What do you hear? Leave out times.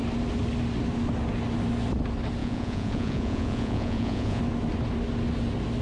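Evinrude 90 HO outboard motor running steadily with the boat under way, its steady engine hum over the rush of wind on the microphone and water along the hull.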